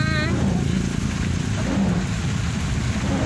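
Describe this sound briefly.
Steady vehicle driving noise in heavy rain: engine rumble under an even hiss of rain and wet road.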